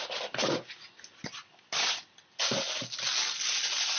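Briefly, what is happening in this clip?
Plastic packaging bags crinkling and rustling in irregular bursts as camera-lens accessories are unwrapped and handled.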